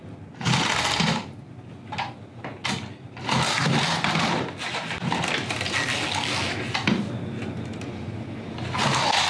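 A man making a truck engine noise with his mouth while rolling a toy truck along a table: a rough, buzzing 'brrr' that comes in short bursts at first, then runs for several seconds.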